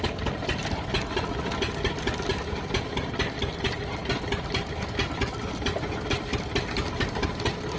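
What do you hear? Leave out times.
A single-cylinder stationary diesel engine running steadily and driving a sugarcane crusher.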